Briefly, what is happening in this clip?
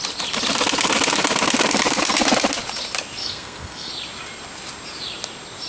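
Turkish tumbler pigeons flapping their wings in three main bouts, with faint high bird chirps throughout.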